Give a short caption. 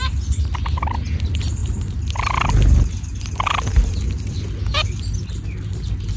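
A flock of aviary finches, zebra finches among them, chirping and calling: many short overlapping chirps, with high thin twittering off and on, over a steady low rumble.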